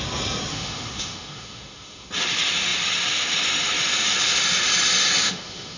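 Steam locomotive passing close by, letting off a loud, even hiss of steam that starts suddenly about two seconds in and cuts off about three seconds later. Before the hiss, the low rumble of the train rolling by with a couple of sharp knocks.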